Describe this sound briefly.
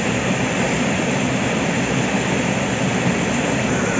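Steady rushing noise.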